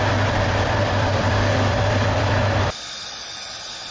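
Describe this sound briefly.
Steady machinery and engine noise on an aircraft carrier's flight deck.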